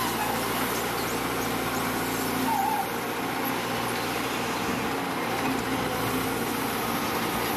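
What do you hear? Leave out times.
Kobelco crawler excavator's diesel engine running steadily under working load as it digs soil and swings it into a small dump truck, with a few sharp knocks and a couple of short squeaks along the way.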